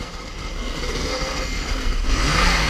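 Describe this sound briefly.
Kawasaki 650SX stand-up jet ski's two-stroke twin engine running under throttle through rough water, with water splashing against the hull.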